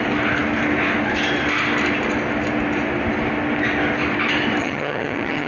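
Paper towel rustling and crinkling in short bursts as a caique tugs it down through the wire bars of its cage, over a steady low hum.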